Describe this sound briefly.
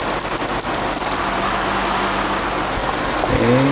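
Waffle batter sizzling on the hot plates of an electric waffle maker as it is spooned in: a steady hiss with many small crackles.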